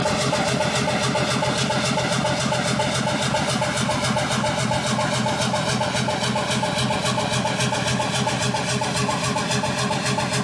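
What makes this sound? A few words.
boat engine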